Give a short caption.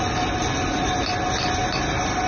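Steady machinery noise with a constant high whine, with a few light taps and knocks scattered through it.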